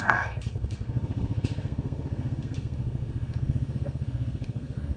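A small engine idling steadily with a fast, even pulse. At the start, a short splash of a thick drink poured from a plastic bottle into a gourd bowl.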